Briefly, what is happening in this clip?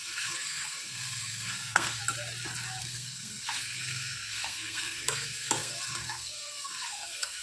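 Brinjal, drumstick and onion mixture frying and sizzling in oil in a stainless-steel pan, with a steel spoon stirring and scraping against the pan in frequent clinks.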